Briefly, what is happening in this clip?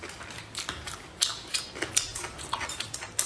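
Metal chopsticks clicking, knocking and scraping against a bowl as rice is scooped up and eaten, with chewing between. The clatter comes in busier spells a few times.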